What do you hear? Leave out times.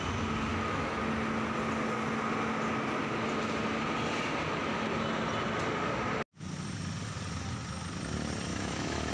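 A light-rail train running alongside a station platform: a steady loud rumble with a high steady whine on top.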